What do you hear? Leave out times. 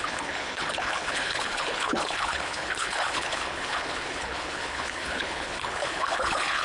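Shallow rocky stream running steadily.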